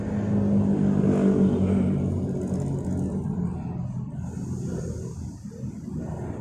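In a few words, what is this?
vehicle engine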